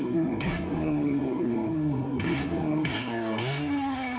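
Yamaha RX 100's two-stroke single-cylinder engine running with the silencer removed, blipped on the throttle about four times. Each time the revs jump up sharply and then sink slowly back toward idle.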